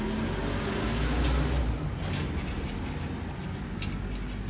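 A steady low hum with a few light clicks and rustles as hands work at the oil filler and dipstick with a rag under the open bonnet.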